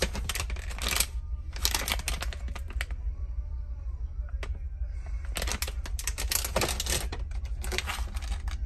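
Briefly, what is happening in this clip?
Cat-supply packaging being handled: a cardboard box and plastic pouches rustling and crinkling in irregular bursts, over a steady low hum.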